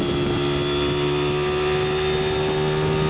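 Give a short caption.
MZ RT-125 motorcycle's 125 cc single-cylinder engine accelerating hard through the gears.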